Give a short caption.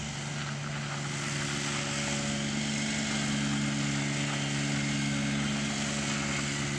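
Vermeer S600 mini skid steer's engine running steadily as the machine is driven and turned, with small dips in pitch as it works.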